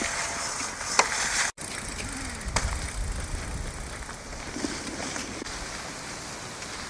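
Mountain bike rolling over a gravel path, with a low rumble and a few clicks from the phone being handled outdoors; the sound drops out for a moment about one and a half seconds in.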